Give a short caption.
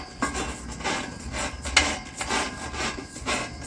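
Hands gripping and shifting along the metal rungs of playground monkey bars during hand-over-hand hanging moves.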